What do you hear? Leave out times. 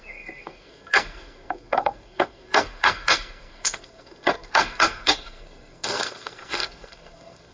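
Hammer blows, in quick bursts of two to five sharp strikes with short pauses between.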